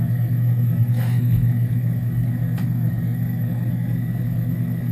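A steady low machine hum, with a faint click about three seconds in.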